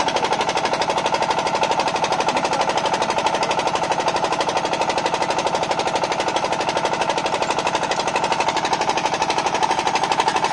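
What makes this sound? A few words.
drilling rig engine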